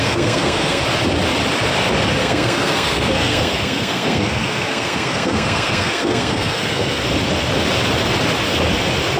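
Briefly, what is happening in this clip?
Wind buffeting the microphone over open floodwater, a gusty rushing noise with low thumps.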